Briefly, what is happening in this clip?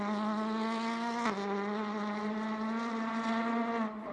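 World Rally Car's turbocharged four-cylinder engine accelerating hard up through the gears, its pitch climbing and dropping with each quick upshift.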